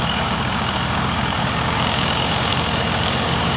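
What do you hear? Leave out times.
Small electric motor of a miniature model wheat thresher running with a steady hum, driving the threshing drum by belt while it threshes wheat.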